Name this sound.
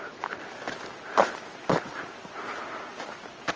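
footsteps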